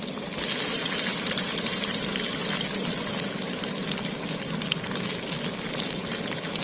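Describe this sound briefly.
Battered pieces deep-frying in hot oil in a small aluminium camping pan.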